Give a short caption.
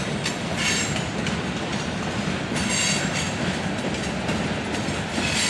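Freight cars of a long mixed freight train rolling past: a steady rumble of steel wheels on rail, with clicks over the rail joints and repeated short bursts of high wheel squeal.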